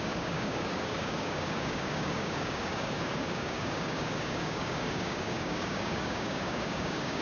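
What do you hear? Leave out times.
Glacier-fed waterfall plunging and churning through a narrow rock chasm inside a cave: a loud, steady rush of water.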